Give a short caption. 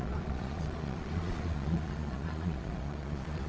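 Engine and road noise of a moving vehicle as heard from inside it: a steady low drone. Indistinct voices run under it.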